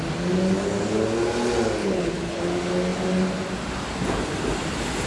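Keikyu 2100 series electric train coming into the platform: its traction motors give a whine of several stacked tones that shifts in pitch partway through and fades about three seconds in, over the rumble of the rolling train.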